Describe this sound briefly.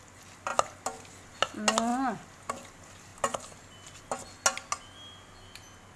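Wooden spoon knocking and scraping against a stainless steel pot as minced pork laab is stirred and tossed.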